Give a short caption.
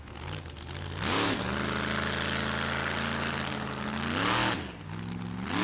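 Monster truck engine running hard, its pitch climbing and dropping with the throttle.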